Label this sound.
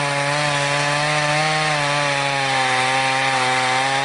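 chainsaw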